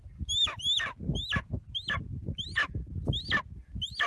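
Young golden eagle, about three months old, calling: a run of about eight high calls from about half a second in, each a short rise then a steep falling slur, over low rustling close to the microphone.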